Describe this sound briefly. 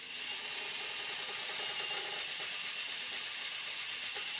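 Electric drill running a lubed letter-Z twist bit through a rusty bolt hole in a cast-iron exhaust manifold flange, cleaning the rust out.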